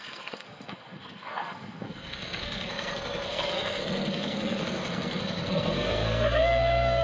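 Small Mercury outboard motor on an inflatable dinghy running, coming in about one and a half seconds in and growing steadily louder, then stepping up to a stronger, steady note around five and a half seconds in as it is throttled up and the dinghy gets under way.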